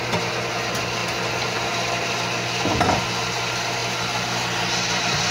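Shallow-well jet pump running with a steady hum while its priming plug is wrenched shut after priming, with one knock about halfway through. A hiss rises near the end.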